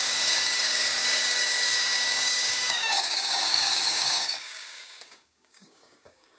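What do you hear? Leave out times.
Electric drill with a diamond bit grinding a hole through a water-cooled porcelain saucer.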